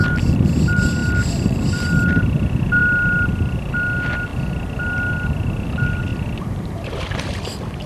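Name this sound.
back-up alarm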